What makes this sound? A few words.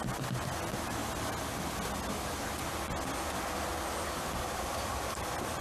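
finger taps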